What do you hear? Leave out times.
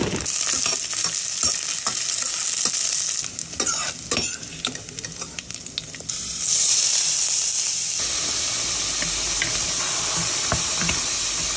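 Food frying in hot oil in a cooking pot, with clinks and stirring and short bursts of sizzle.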